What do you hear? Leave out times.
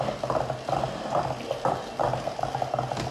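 Handheld stick blender running in a glass bowl of thick cupcake batter.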